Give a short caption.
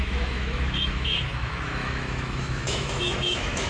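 Outdoor ambience.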